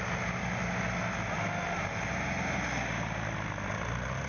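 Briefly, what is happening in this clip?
Tractor's diesel engine running.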